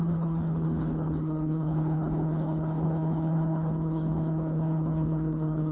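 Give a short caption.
F4 race car's engine running hard, heard from on board over wind and road noise.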